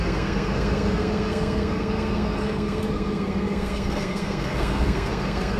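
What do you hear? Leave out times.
Inside a VDL SB200 Wright Pulsar 2 single-deck bus on the move.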